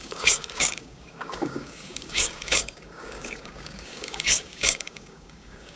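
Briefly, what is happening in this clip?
Spinning rod and reel worked in a twitching retrieve.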